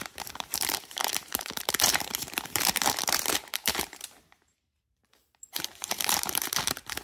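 Thin plastic packaging bags crinkling and rustling as a blind-box figure is unwrapped by hand. The crinkling stops for about a second just past the middle, then starts again.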